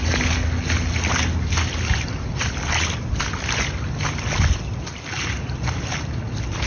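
Footsteps squelching through wet mud, gravel and shallow floodwater, about two or three steps a second, with a single low thump about four and a half seconds in.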